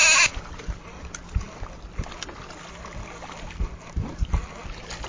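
A conventional fishing reel being cranked to bring in a hooked fish, with water lapping against the boat's hull and scattered light clicks.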